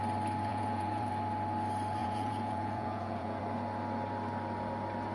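Metal lathe running with its chuck spinning a motorcycle crankshaft half: a steady motor hum with a thin, constant whining tone above it.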